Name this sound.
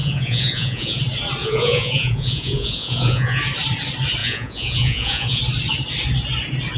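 pouring water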